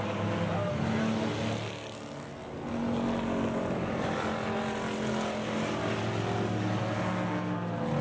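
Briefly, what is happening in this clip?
Several stock-bodied enduro race cars running around a short oval track, their engines overlapping and rising and falling in pitch as they accelerate, lift off and pass.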